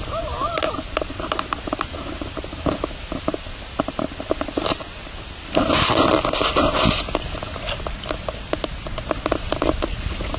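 Double-bladed kayak paddle dipping into slow river water: scattered light splashes and drips, with a busier run of splashes about six seconds in.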